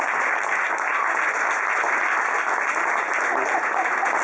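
Audience applauding steadily in a small theatre, with scattered voices among the clapping.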